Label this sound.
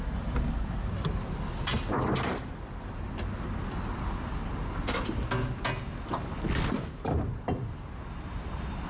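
engine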